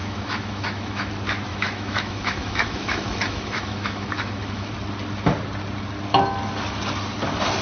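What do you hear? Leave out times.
Pepper mill grinding black peppercorns.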